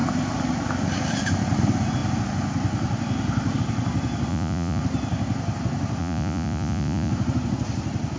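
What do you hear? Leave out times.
Motor vehicles running nearby, a steady engine-and-road rumble.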